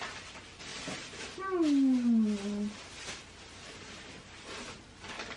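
A domestic cat giving one drawn-out meow that falls in pitch, about one and a half seconds in, amid faint rustling and knocking.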